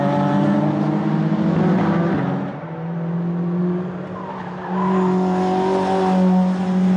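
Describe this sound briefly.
Several Mitjet 2L and Superturisme racing cars passing one after another. Their engines rise and drop in pitch as they accelerate and shift through six-speed sequential gearboxes.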